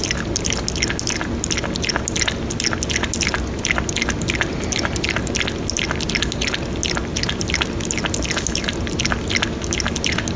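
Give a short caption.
Chihuahua puppy lapping water from a stainless steel bowl.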